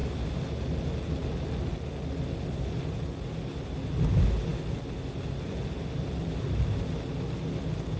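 A moving car's steady low road and engine rumble, with a louder low thump about four seconds in.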